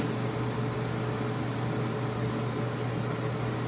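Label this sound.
fan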